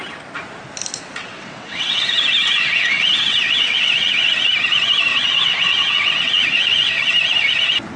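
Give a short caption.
Fishing line running off the reel as a surf cast flies out.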